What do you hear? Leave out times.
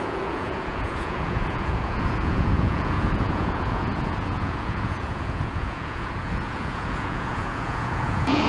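Boeing 747 jet engines of landing aircraft passing low on final approach and touching down.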